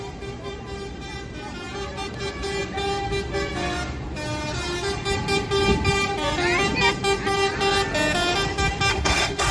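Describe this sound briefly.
A tune played loudly from a passing vehicle in a slow convoy of tractors and a lorry, over their engines.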